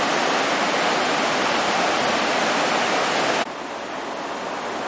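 Small waves breaking on a beach, a steady even rush of surf. A little after halfway through it drops suddenly in level and turns duller, then slowly builds again.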